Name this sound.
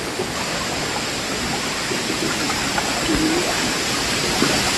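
stream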